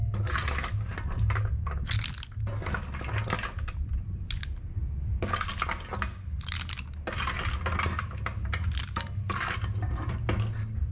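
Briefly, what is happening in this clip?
Cooked snail shells clattering and clinking as a metal spoon scoops them out of a metal pot and tips them into a plastic colander, the clicks coming in quick irregular runs again and again, over a low steady hum.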